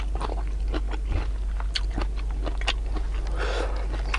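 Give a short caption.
Close-miked eating: wet chewing with many small mouth clicks while leafy greens and rice are eaten by hand.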